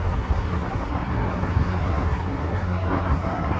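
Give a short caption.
Wind buffeting the microphone: a steady low rumble with a rushing hiss over it.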